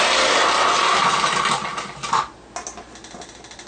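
Food processor motor running on pulse, its grating disc shredding raw potatoes pushed down the feed chute. It stops with a click a little over two seconds in, leaving a few faint clicks as the next potato is loaded into the chute.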